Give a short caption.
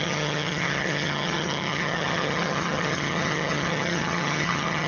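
KisanKraft KK-P-999 portable sprayer's pump motor running steadily, with the hiss of the water jet from the spray gun.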